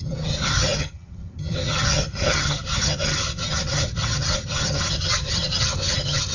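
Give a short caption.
Hardened leaf-spring steel spearhead being sharpened on a wet whetstone, rasping in quick, even back-and-forth strokes with a few short pauses, putting an edge on the freshly quenched blade.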